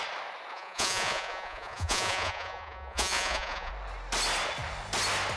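Custom AR-15 rifle fired seven times in steady aimed fire, about one shot a second, each crack trailing off in a short echo.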